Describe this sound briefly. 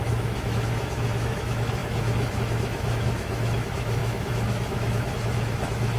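Isuzu Erga Mio city bus's inline-six diesel engine heard from inside the cabin as the bus drives along, a steady low engine hum with road noise.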